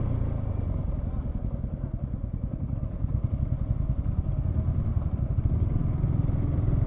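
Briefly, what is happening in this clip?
Yamaha R15M single-cylinder motorcycle on the move: wind rush and low road rumble on the helmet camera's microphone.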